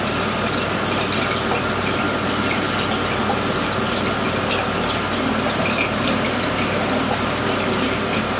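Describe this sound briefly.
Aquarium water circulation running steadily: a continuous watery rush over a low pump hum, with light scattered ticks.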